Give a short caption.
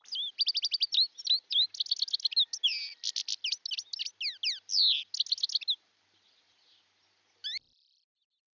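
European goldfinch singing: two long phrases of fast, tinkling twitters.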